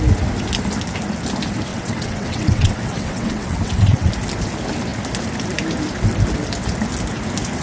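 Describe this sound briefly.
Steady rain falling, with scattered drops tapping sharply close by and occasional low thumps.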